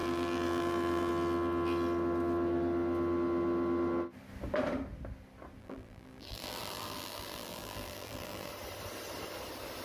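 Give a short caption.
STRENGTH thickness planer running with a steady hum while a board feeds through and is planed.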